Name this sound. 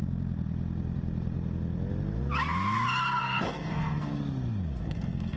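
tire squeal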